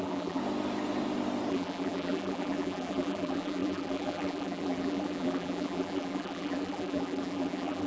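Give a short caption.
Steady mechanical hum of aquarium equipment heard underwater, a constant low drone that does not change.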